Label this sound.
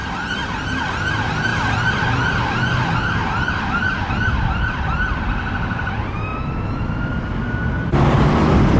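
siren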